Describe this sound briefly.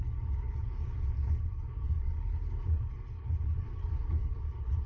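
Uijeongbu Light Rail train, a rubber-tyred Siemens VAL 208 car, running between stations: a steady low rumble with a constant whine from the traction drive, heard from inside the car.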